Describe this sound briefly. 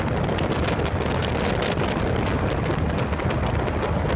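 Steady rush of wind buffeting the microphone, mixed with the drone of the engine, in the open cockpit of a light aircraft in flight.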